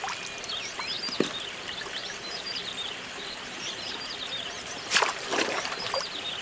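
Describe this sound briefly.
Shallow stream water sloshing and trickling around a person wading through it, with a few sharp splashes.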